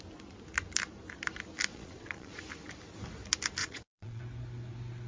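Hamster nibbling a piece of food held in its paws: faint, irregular crisp clicks and crunches for about three seconds. They stop at a short dropout, followed by a steady low hum.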